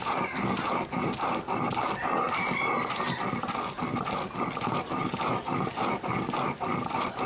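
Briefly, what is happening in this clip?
Stone roller worked back and forth on a flat stone grinding slab (shil-nora) to mash raw fish flesh: rapid, rhythmic knocking and scraping of stone on stone.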